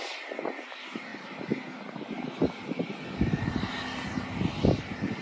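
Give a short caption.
Twin Williams FJ44 turbofan engines of a Cessna Citation CJ2 business jet running, heard as a steady hiss across the airfield. Irregular low thumps run through it.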